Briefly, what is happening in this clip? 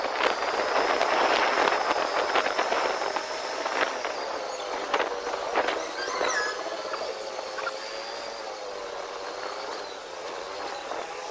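Small motorcycle engine running while riding, its whine wavering up and down with the throttle, with wind buffeting the microphone at times.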